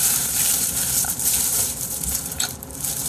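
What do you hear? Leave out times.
Close, wet eating sounds of someone chewing and sucking on soft-boned chicken feet in spicy broth: lip smacks, slurps and squelching, with small clicks and a few sharper knocks.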